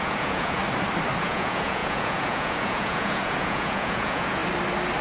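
Heavy rain falling steadily, an even hiss of rain on the ground and puddles.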